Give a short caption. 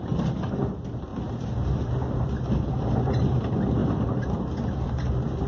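Inside an AREX 1000 Series electric train running at speed: a steady low rumble of wheels on rail with a hum underneath, no clear breaks.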